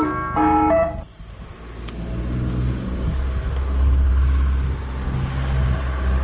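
Ice cream van chimes playing a tune, cutting off suddenly about a second in. After that, a steady low rumble of strong wind on the microphone.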